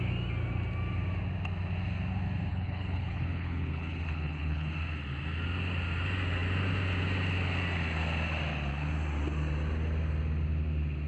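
Land Rover Defender off-road engine running steadily as the jeep drives along a dirt track, slightly louder in the middle as it comes closer.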